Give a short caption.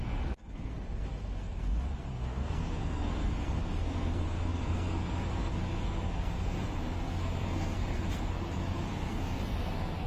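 Bus engine and road noise heard from inside the moving bus: a steady low drone.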